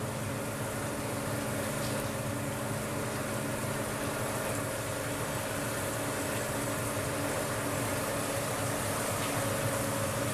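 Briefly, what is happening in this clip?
Automatic bottle rinsing machine running with water spraying.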